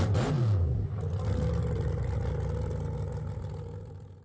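The King Sling monster truck's 1,500-horsepower engine dropping in revs within the first second, then running at low revs. The sound fades out near the end.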